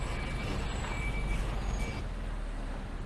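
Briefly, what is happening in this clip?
Mercedes Actros tipper lorry reversing.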